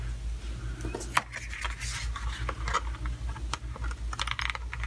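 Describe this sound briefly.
Metal tweezers clicking and tapping against cardstock as stamping masks are peeled off, with short rustles of paper as the card is handled. A steady low hum runs underneath.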